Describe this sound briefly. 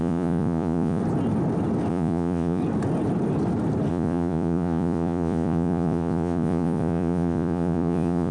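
Airbus A330-300 cabin noise while taxiing: a steady low rumble from the engines at low taxi power, heard from inside the cabin.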